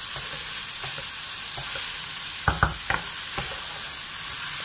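Chicken strips and sliced onion sizzling in a nonstick frying pan as a wooden spatula stirs them. A few short knocks of the spatula against the pan come about halfway through.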